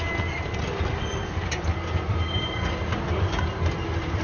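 Miniature train rolling along its track, heard from aboard: a steady rumble of wheels on rails, with a few brief, faint wheel squeals and occasional clicks over rail joints.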